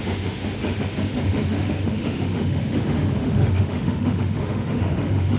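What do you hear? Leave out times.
Steam tank engine and its carriages running along the line, heard from an open carriage: a steady rumble of wheels on the rails.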